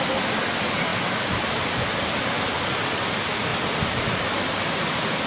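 Water pouring over low, tiered rock cascades into a pool: a steady rush of falling water.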